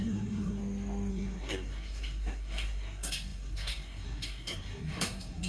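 Metal spoons and chopsticks clinking against stainless-steel bowls and a metal serving tray while eating: a string of light, irregular clicks through the middle. A steady low tone underneath stops about one and a half seconds in.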